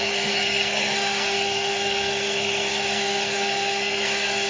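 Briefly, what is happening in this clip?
CNC router spindle running steadily with a constant whine while its small carving bit cuts relief into a wooden door panel.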